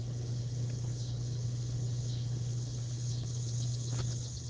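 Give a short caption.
Crickets chirping in a steady high chorus, over a loud, steady low hum.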